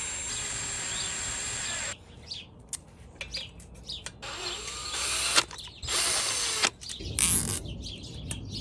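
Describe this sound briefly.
Cordless drill/driver with a hex bit running in short bursts of varying length, driving screws, with clicks and rattles of metal parts being fitted between bursts.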